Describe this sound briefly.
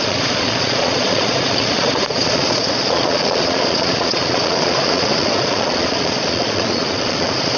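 Small waves washing and breaking along a floating barrier of plastic drums and over a rocky shore, mixed with steady wind on the microphone, under a constant high whine.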